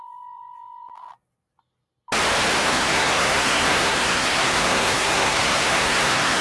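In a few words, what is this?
TV static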